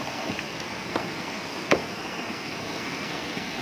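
Steady rushing of a mountain stream flowing under the bridge, with a few light knocks from footsteps on the wooden plank deck.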